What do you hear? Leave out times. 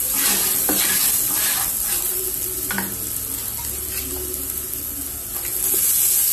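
Spices, lentils and peanuts sizzling in hot oil in a nonstick frying pan, with a spatula scraping and tapping against the pan as they are stirred.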